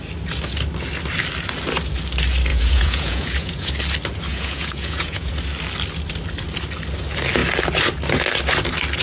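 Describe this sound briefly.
Slime coated in silver foil flakes being pressed and stretched, giving irregular crackling, crinkling crunches.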